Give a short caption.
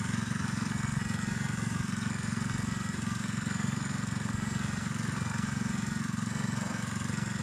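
Maxitrack Plymouth ride-on miniature locomotive running steadily along the track, a constant mechanical drone.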